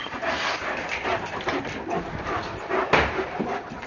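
Dogs panting and moving about as they greet a person, with a short knock about three seconds in.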